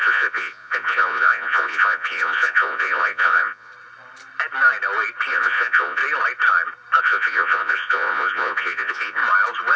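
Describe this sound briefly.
NOAA Weather Radio broadcast voice reading a severe weather warning, sounding thin through a weather radio's small speaker.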